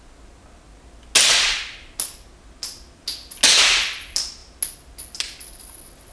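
Two suppressed shots about two seconds apart from a Heckler & Koch USP 9mm SD pistol with a Brügger & Thomet Impulse IIA suppressor, firing subsonic ammunition. Each is a short, quite quiet poof with no supersonic crack, echoing off the walls of an indoor range, followed by a few lighter clicks.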